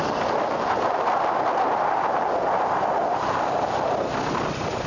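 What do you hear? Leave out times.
Steady wind rushing over the microphone of a camera on a moving motorcycle, with the bike's engine and tyre noise blended in underneath.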